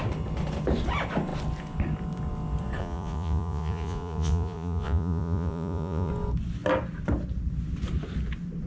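Omron automatic blood pressure monitor's small pump motor faintly running as it inflates the arm cuff, a steady hum that cuts off suddenly about two-thirds of the way through. A sharp knock follows a moment later.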